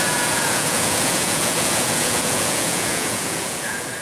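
Steady rush of river water flowing past through a choppy stretch of current, fading out over the last second or so.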